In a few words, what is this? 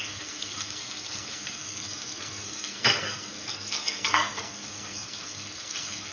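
frying onions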